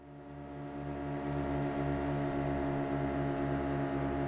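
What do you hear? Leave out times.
Motorboat engine running at a steady speed: an even, droning hum with a slight regular throb.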